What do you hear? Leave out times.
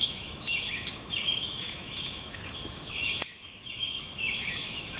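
Several songbirds singing and chirping at once, a dense chorus of high calls, with an occasional faint click.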